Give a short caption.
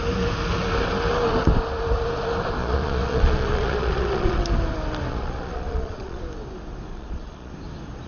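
Onewheel V1 hub motor whining under a low rumble of the tyre on pavement and wind on the microphone.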